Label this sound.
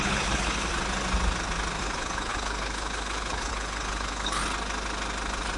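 engine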